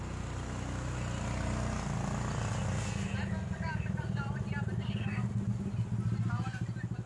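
A motor vehicle engine running close by, a low pulsing rumble that grows louder over several seconds and drops away near the end.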